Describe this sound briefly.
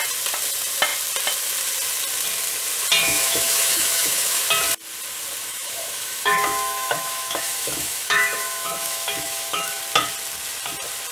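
Chopped onions sizzling in hot oil in a pot, stirred with a wooden spoon that knocks and scrapes against the pan.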